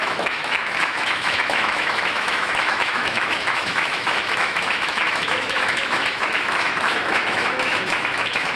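A crowd of people applauding, the clapping starting suddenly and then keeping up at a steady level.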